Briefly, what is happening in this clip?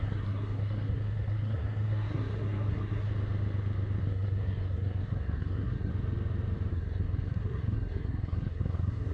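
Honda Rebel 500's parallel-twin engine running at a steady pitch while riding, under a steady rush of wind and road noise.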